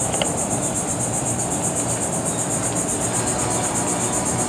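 Steady high-pitched chirring of an insect chorus, with a fast, even pulse.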